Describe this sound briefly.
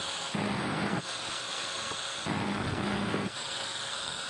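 Electric angle grinder and drill running together while the grinder disc cuts an engine valve's stem tip as the valve spins in the drill chuck.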